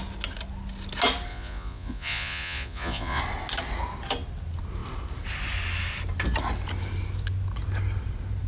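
A few sharp metallic clicks and clunks, the loudest about half a second in, between stretches of soft rustling. A wrench on the crankshaft bolt is turning a bare 408 small-block Mopar short block over by hand, rotating its crank, cam and timing chain.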